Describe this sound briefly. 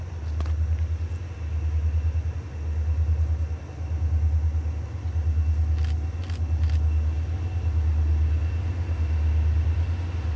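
Diesel locomotive engines of an approaching freight train rumbling low and steady.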